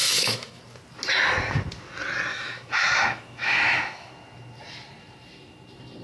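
A person breathing hard in short, noisy breaths, about five in the first four seconds, the loudest about three seconds in.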